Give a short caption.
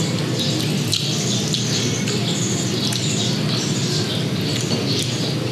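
Birds chirping over a steady low hum, with a few faint clicks from the food being pulled apart by hand.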